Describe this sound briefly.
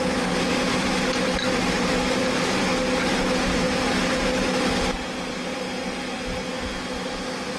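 Steady machine hum of running fans, its tone and level changing abruptly a few times, with a few faint clicks of aluminium profiles and connectors being handled.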